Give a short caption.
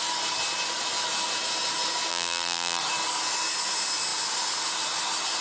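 Black & Decker Stowaway 1000 travel hairdryer running steadily.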